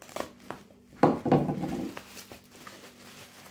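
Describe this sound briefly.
Plastic bubble wrap crinkling and rustling in irregular bursts as it is pulled open by hand to unwrap a package.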